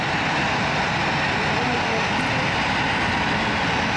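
Airbus A321's twin jet engines at takeoff power during the takeoff roll: a loud, steady rush of jet noise that sets in at once and holds even.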